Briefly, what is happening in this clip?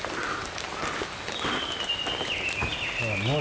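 Outdoor crackling patter.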